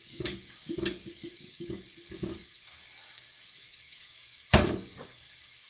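Glass canning jars and their metal lids clinking and knocking as home-canned jars are opened and emptied, several light knocks early, then one sharp loud knock about four and a half seconds in, then a few softer clicks.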